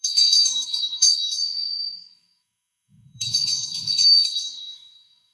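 A small high-pitched bell rung twice. Each ringing is a quick rattle of about half a dozen strokes that rings on and fades over a second or so, and the second starts about three seconds after the first.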